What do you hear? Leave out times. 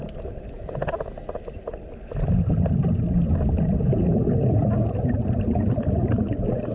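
Muffled underwater sound inside a camera housing.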